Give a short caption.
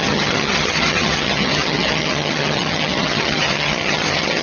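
Steady hiss of rain falling on garden plants and wet ground.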